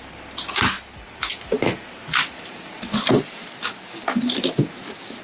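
Packaging being handled: scattered rustles, scrapes and about half a dozen short, sharp knocks and taps.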